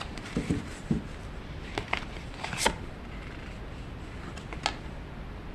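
Divination cards being handled: a few faint, scattered clicks and flicks as a card is drawn from the deck and laid on a cloth, over steady background hiss.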